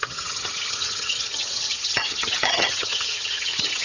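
Hot rendered lamb tail fat sizzling in a kazan with onion skins just added to fry in it. The sizzle swells in the first second and then holds steady, with a few sharp clicks.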